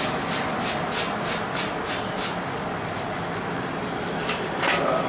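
Steady interior hiss of a Berlin S-Bahn class 481/482 train standing at a platform, with faint regular ticking about three times a second in the first half and one sharp click about five seconds in.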